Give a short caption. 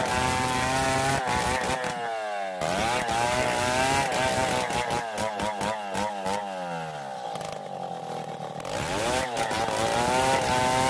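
Two-stroke chainsaw ripping lengthwise through a soft pulai (kayu susu) log. The engine pitch repeatedly sags under load and climbs again as the bar works along the cut.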